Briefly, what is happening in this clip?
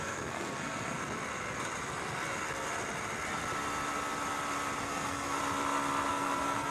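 Motorcycle engine running at road speed under a rush of wind and road noise, heard from on board.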